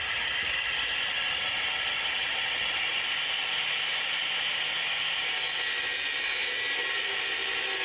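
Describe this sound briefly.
Angle grinder cutting through an ATV's metal front axle.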